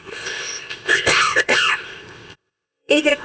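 Birds calling outdoors: a few short, arched calls at the start and another burst of them about one to one and a half seconds in. The sound then cuts off abruptly.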